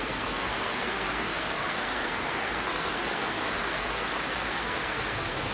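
Steady rushing of a flowing river, an even wash of water noise with no breaks.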